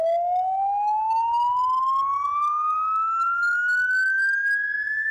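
A single long tone with overtones, gliding slowly and steadily upward in pitch from low to high.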